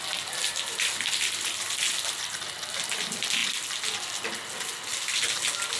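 Water from a hose falling on the glass of solar panels: a continuous spatter of many small droplet impacts over a steady hiss, like rain.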